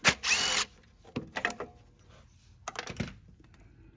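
Cordless drill-driver with a 3/8 in socket running briefly about half a second in, backing out a carburetor mounting bolt. This is followed by small metallic clicks and rattles, twice, as the loose bolts and carburetor are handled.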